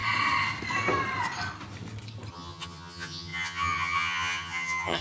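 A rooster crowing twice, each crow about a second and a half long and ending in a falling note.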